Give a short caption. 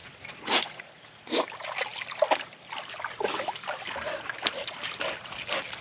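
Shallow creek water splashing and trickling in irregular little sloshes.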